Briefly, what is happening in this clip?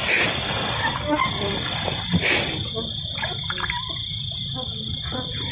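Night insects chirring steadily in high, fast-pulsing trills, with brief rustles and snaps of grass being handled here and there.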